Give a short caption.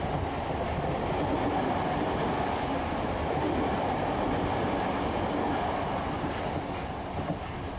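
Steady rumble of a Sotetsu electric commuter train running on the track.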